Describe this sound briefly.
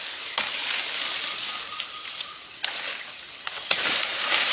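A steady high-pitched insect drone, with rustling and scattered sharp clicks over it.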